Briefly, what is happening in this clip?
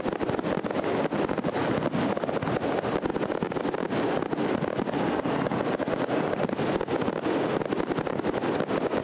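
Aerial fireworks bursting in a dense, unbroken barrage: many shells going off at once, the bangs and crackles running together.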